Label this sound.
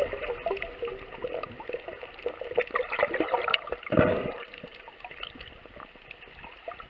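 water bubbles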